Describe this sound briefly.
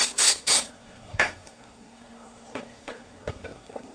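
Hand working the seized motor shaft of a Mondial electric fan.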